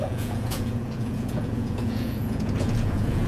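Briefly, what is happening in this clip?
Mitsubishi Fuso Aero Star (KL-MP37JK) city bus's diesel engine heard from inside the cabin, running low and steady as the bus rolls slowly.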